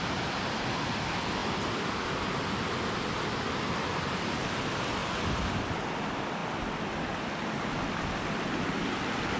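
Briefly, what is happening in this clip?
Waterfall's falling water rushing steadily in an even, unbroken hiss.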